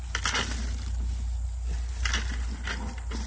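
Dry wood chips rustling and crunching as they are scooped up by hand, in a few short bursts, over a steady low rumble.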